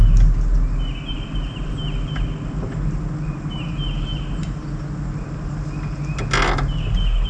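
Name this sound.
motor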